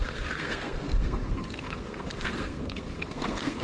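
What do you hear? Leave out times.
Spinning fishing reel being wound in while a hooked fish is played at the bank, with uneven clicking and rasping and the sound of water moving.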